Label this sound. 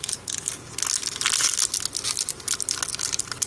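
foil wrapper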